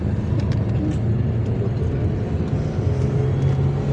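Car engine and tyre-on-road noise heard from inside the cabin while driving on a highway; the engine's low hum rises a little in pitch about three seconds in as the car picks up speed.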